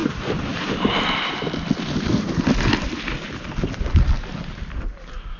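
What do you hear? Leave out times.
Wind and snow noise rumbling on a helmet-mounted camera's microphone, with a few sharp knocks and faint, muffled voices.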